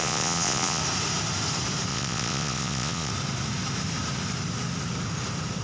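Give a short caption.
Passenger coaches of a train rolling past and receding down the track.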